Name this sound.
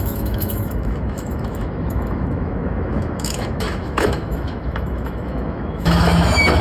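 motorcycle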